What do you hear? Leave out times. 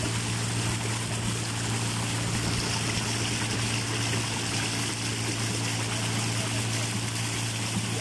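Boat motor running steadily at an even pitch while under way, with water rushing and splashing along the hull.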